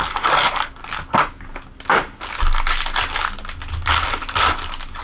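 Clear plastic wrapping crinkling and rustling as trading cards are handled and unpacked, with a couple of sharper snaps of the plastic.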